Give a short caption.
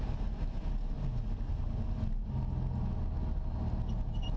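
1989 Ford Mustang Fox Body's engine at full speed on track.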